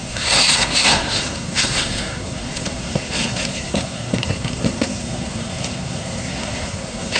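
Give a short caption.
Hands scraping and pressing dry sandy soil around a PVC pipe set in the ground, in a few short scrapes with scattered light taps and clicks.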